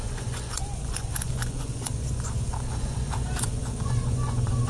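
Rabbits biting and chewing raw carrot and fresh greens up close: irregular small crisp crunching clicks over a low steady hum.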